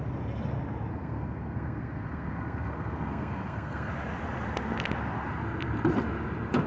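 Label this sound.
car engine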